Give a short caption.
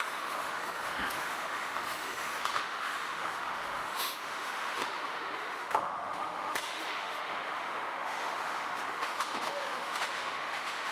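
Ice hockey play: skate blades scraping steadily on the ice, with sharp clacks and bangs of sticks, puck and boards scattered throughout.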